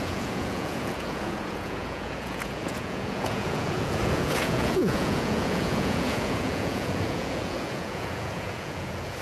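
Sea surf breaking and washing over the rocks of a rocky shore, a steady rush that swells a little around the middle. Just past halfway there is a brief sound falling in pitch.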